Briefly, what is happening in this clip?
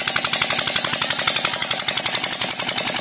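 Single-cylinder Petter diesel engine running steadily under load, belt-driving a water pump, with a fast, even exhaust beat.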